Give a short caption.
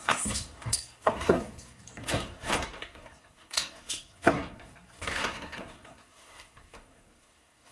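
A door being worked open and shut: a string of knocks and latch rattles.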